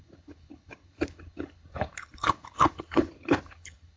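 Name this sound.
chewing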